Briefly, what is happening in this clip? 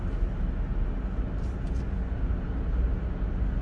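A car driving steadily in city traffic: an even, low rumble of tyres on the road and the engine, heard from inside the cabin, with a few faint ticks.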